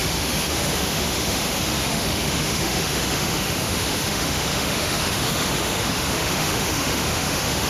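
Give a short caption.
Aira Force waterfall rushing steadily, a continuous even roar of heavy water pouring into the gorge, its flow high and the current strong.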